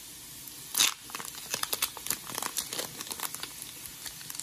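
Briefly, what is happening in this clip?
Pokémon TCG booster pack's foil wrapper being crinkled and torn open by hand.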